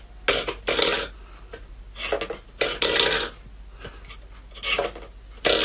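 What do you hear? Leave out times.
A steel pet bowl scraping and clattering on a wooden floor in short, irregular bursts.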